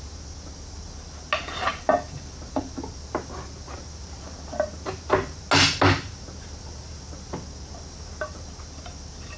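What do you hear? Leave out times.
A mallet tapping oak shelf pieces down into a wooden display case frame.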